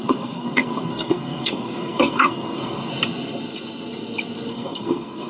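Scattered small clicks and taps of people eating at close range, with two louder clicks close together about two seconds in.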